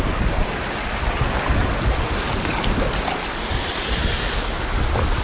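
Wind buffeting the microphone over the rush of a shallow river, with small splashes as someone wades and works his hands and a scoop net in the water. A brief high hiss stands out about three and a half seconds in.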